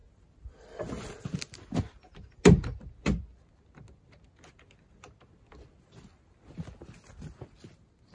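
A peeled log rail being handled and fitted against a log wall and porch post: rustling and scraping, then two sharp wooden knocks about half a second apart, followed by light taps and clicks.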